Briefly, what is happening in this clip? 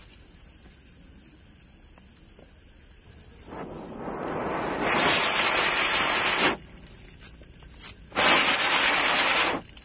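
A 'six wheel' Diwali firecracker, a spinning ground wheel of linked fountain tubes, firing its tubes one after another.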